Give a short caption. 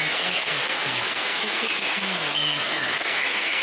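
Steady rain, with a quiet low voice speaking affirmations buried beneath it.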